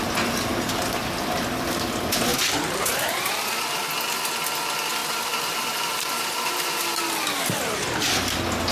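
A motor spins up with a rising whine, runs at a steady pitch for about four seconds and winds back down, over a steady patter of rain. A few sharp clicks come about two and a half seconds in.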